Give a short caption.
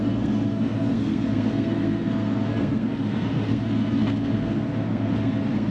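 Bobcat E42 mini excavator's diesel engine running steadily while digging.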